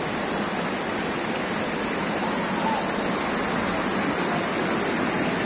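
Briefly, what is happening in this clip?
Waterfall cascading down a stepped rock face: a steady, unbroken rush of falling water.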